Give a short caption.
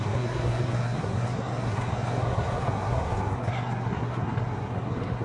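Motorhome engine running with a steady low hum as the RV pulls slowly away.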